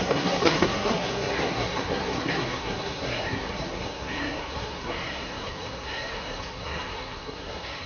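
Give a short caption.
Sierra Railway No. 3 steam locomotive and its freight cars running by, the wheels clattering over the rail joints.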